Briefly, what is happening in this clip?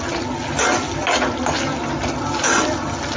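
A metal spoon stirring and scraping around an aluminium kadhai, with irregular clinks against the pan, while the wet coconut-and-jaggery modak filling cooks with a light sizzle.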